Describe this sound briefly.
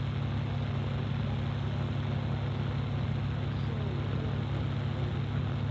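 WWII fighter's Rolls-Royce Merlin V-12 engine idling with a steady low hum as the propeller turns slowly while the plane taxis at walking pace.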